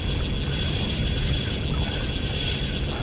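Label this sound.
fishing reel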